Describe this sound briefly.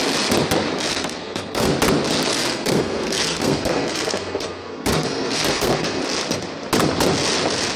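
Fireworks going off: scattered bangs and crackles.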